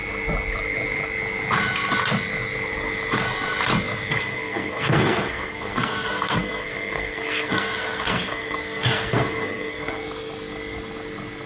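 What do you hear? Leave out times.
Wrap labelling machine running: a steady motor and conveyor hum.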